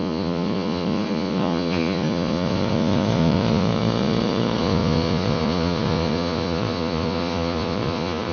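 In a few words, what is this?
motorcycle engine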